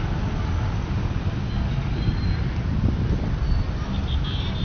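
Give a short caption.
Busy city street traffic: a steady rumble of motorbikes, cars and tuk-tuks passing close by.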